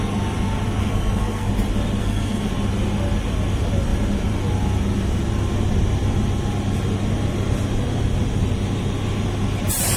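Electric MEMU train with a steady low electrical hum. About nine and a half seconds in, a short loud hiss.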